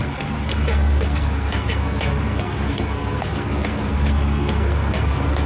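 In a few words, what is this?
clicks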